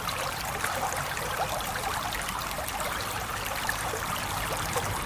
Villiers-le-Morhier, France - Drouette river
The Drouette river flowing quietly during a beautiful cold winter day.